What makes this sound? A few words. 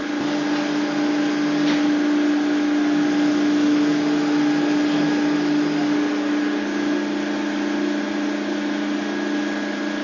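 machinery hum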